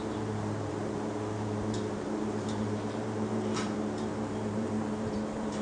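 Steady mechanical hum of barn machinery with a constant low drone, and a few faint light ticks.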